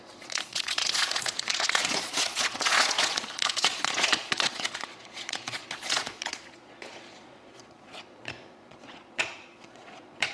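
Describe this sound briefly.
Wrappers of 2013-14 Panini Select hockey card packs crinkling in dense bursts as the packs are handled and one is torn open.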